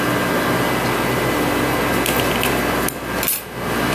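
Small steel scissors snipping excess cotton stuffing, a few soft clicks a little over two seconds in, then a sharp metallic clack near the end as the scissors are set down on a wooden bench, over a steady room hum.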